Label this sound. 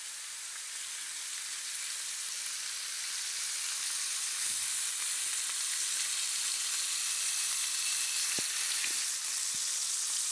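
frying food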